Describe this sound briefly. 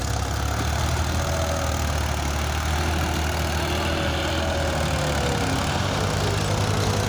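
Diesel farm tractor engines running steadily under load as they drag levelling scrapers through loose sandy soil.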